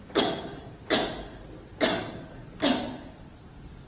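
A person coughing, five short coughs about a second apart.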